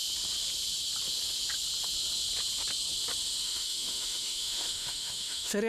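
Steady, high-pitched chorus of insects buzzing without a break. About five and a half seconds in, a person's voice gives a short call that falls in pitch.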